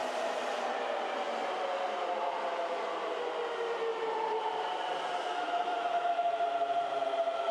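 Keikyu 1700-series electric train braking to a stop, its braking whine made of several tones that slide slowly down in pitch as it slows, over steady wheel and rail noise.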